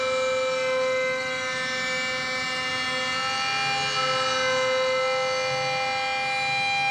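A dense drone of many steady tones held together as one unbroken chord, starting abruptly just before and sustained throughout, with only slight swells in loudness: the sound score accompanying a butoh dance performance.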